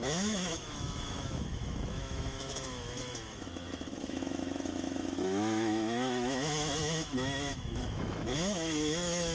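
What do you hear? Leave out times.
KTM motocross bike's engine heard from on board, revving hard as it accelerates, its pitch climbing again and again and dropping at each gear change or roll-off of the throttle.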